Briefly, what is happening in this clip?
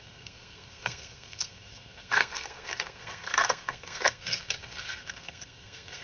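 Hands handling small model-making parts and tools on a workbench.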